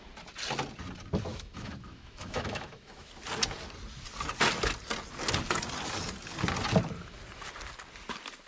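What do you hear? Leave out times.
Sticks and branches of firewood knocking and clattering as they are laid and dropped into a Nova Craft canoe's hull, in irregular thunks with rustling of twigs between them.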